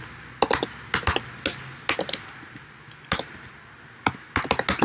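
Typing on a computer keyboard: separate key clicks at an irregular pace, in short runs with pauses between.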